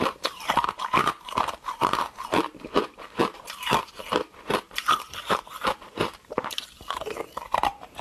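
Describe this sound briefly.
Ice cubes being bitten and chewed, a continuous close-miked run of sharp crunches.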